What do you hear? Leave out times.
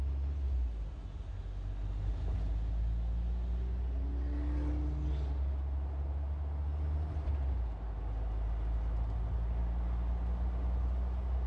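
A motor vehicle's engine running with a low, steady rumble.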